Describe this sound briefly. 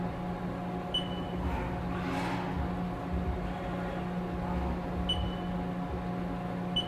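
Haas TM-1p CNC mill running an automatic probing cycle: a steady machine hum with whirring axis moves. Four short, high beeps with clicks come at uneven intervals, one for each time the wireless probe's stylus touches a side of the block while it finds the block's center.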